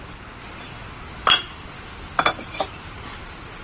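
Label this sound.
clinks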